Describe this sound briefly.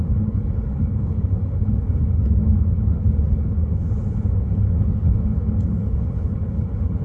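Car driving on a village road: steady low rumble of tyres and engine.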